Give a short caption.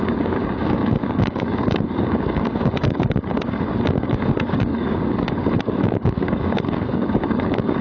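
DF velomobile rolling at speed on an asphalt road: a steady rumble and hiss of tyres and body noise, with frequent sharp clicks and knocks throughout.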